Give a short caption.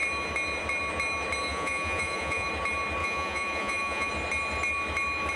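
Diesel locomotive engine running as the locomotive rolls slowly past, a steady high whine over a low throbbing rumble.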